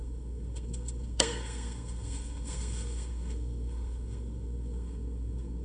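Steady low background hum with no speech, broken by one sharp light click about a second in and a few faint ticks just before it.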